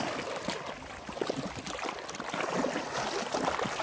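Small lake waves lapping and gurgling against a flat rock shoreline: a steady wash of water broken by many small splashes.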